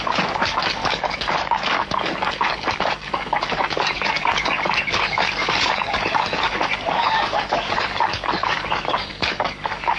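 Horse hoofbeats together with the running footsteps of several men, a dense, irregular clatter of knocks.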